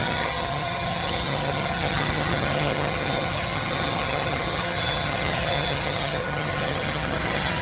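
Steady hum of small electric motors with a faint, slowly wavering whine above it.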